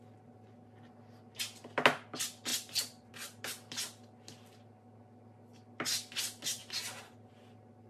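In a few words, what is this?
scissors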